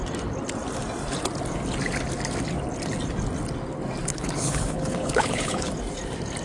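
Small waves lapping and trickling against a rocky bank, a steady low wash. About five and a half seconds in comes one short, sharp chirp.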